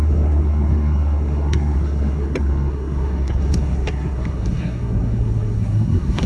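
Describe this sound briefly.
BMW G80 M3, twin-turbo inline-six, heard from inside the cabin while driving: a steady low engine and road drone.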